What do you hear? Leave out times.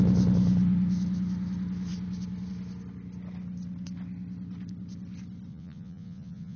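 2002 Chrysler Concorde engine idling steadily.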